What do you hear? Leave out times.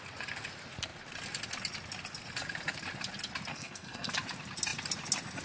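Homemade pedal-driven buggy rolling over asphalt on large rubber sand paddle tires, its chain and welded frame rattling and clicking as it is pedalled.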